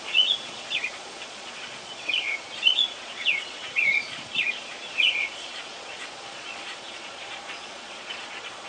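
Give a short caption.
American robin singing.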